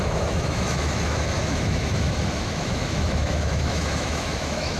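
Steady beachfront ambience: a continuous, mostly deep rumble with no distinct events.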